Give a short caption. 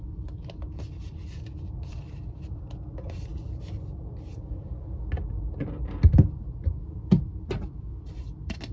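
Hard plastic Mr. Potato Head toy parts clicking and knocking as they are pushed into and pulled out of the hollow potato bodies and set down on a table: scattered taps at irregular intervals, with a few louder knocks.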